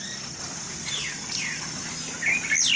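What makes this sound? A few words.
rooster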